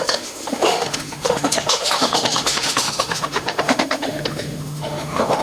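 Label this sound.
screwdriver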